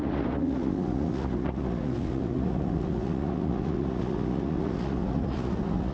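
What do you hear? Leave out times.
Jet ski engine running steadily at cruising speed.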